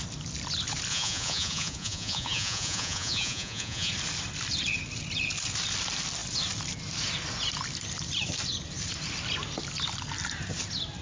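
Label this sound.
wet sand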